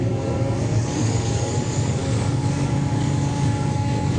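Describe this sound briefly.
Sumitomo 490 excavator's diesel engine and hydraulics running steadily under load while digging, heard from inside the cab: a constant drone with a steady whine over it.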